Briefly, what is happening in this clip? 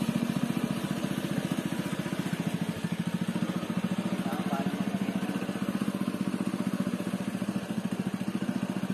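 Small gasoline engine of a portable water pump running steadily at a constant speed.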